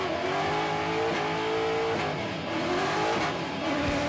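Drift car's engine revving hard under acceleration, its pitch rising and falling several times, heard from inside the cabin.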